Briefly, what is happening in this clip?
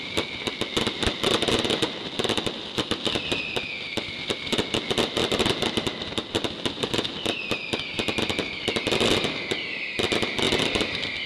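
Mascletà fireworks with aerial shells: a continuous rapid crackle of firecrackers and bursting shells.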